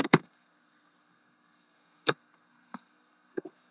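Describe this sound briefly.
Typing on a computer keyboard.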